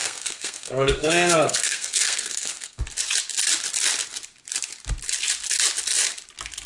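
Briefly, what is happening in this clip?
Foil trading-card packs crinkling and being torn open by hand, a busy run of sharp crackles and rips.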